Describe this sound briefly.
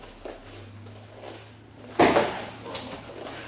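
Punches in boxing gloves landing on spherical padded 'Doraemon gloves' held as mitts.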